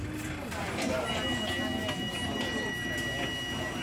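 A bus's door warning tone: after a click about a second in, a steady high two-pitch tone sounds without break while the open doors are about to close, over the low rumble of the idling bus.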